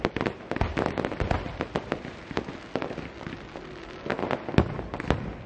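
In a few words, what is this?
fireworks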